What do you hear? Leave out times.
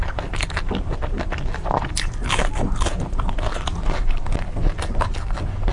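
Close-miked biting and chewing of fried pastries with crisp crusts.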